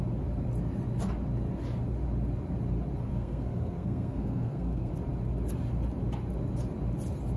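Steady low rumble of workshop background noise, with a few faint soft taps as a brush dabs resin into fiberglass cloth.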